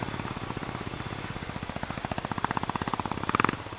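A motorcycle engine running at low speed on a dirt trail, a fast, even pulsing beat. The beat grows louder and brighter about halfway through, then falls away just before the end.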